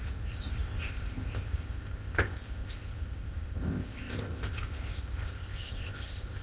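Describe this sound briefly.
Palm-fruit fritters (tal fuluri) frying in hot oil, bubbling and crackling steadily over a low hum.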